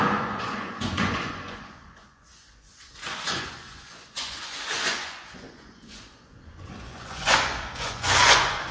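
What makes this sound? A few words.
trowel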